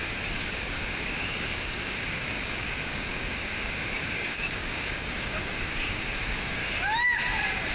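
Rainforest ambience: a steady high-pitched hiss, with one short rising-and-falling call about seven seconds in.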